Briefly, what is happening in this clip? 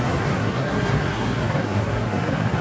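Pickup truck towing a trailer loaded with side-by-sides on the road.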